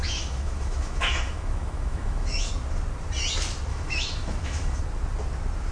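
Hand-reared young Eurasian magpie giving short scratchy begging calls, about six of them roughly a second apart, as it is hand-fed.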